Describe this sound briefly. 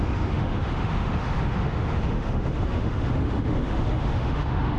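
Motorcycle being ridden, its engine running under heavy wind noise on the microphone.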